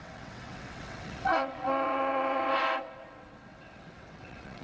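Reading and Northern diesel locomotive's air horn: a short blast about one and a half seconds in, then a longer blast of about a second, over a low rumble.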